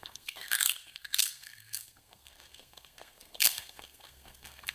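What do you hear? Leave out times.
Close-miked eating sounds: sharp crunching bites into crisp papad, a dozen or so at irregular intervals, with chewing in between.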